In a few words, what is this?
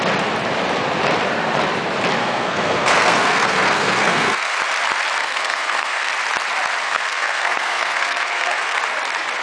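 crowd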